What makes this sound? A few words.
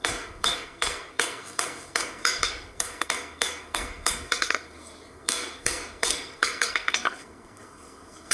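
hammer on anvil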